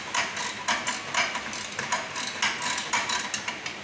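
Ratchet wrench clicking in quick regular strokes, about four a second, as a bolt is turned; the clicking stops near the end.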